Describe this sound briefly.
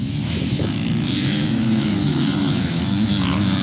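Motocross dirt bike engines racing on a dirt track, revving up and down continuously as the riders accelerate and back off around the course.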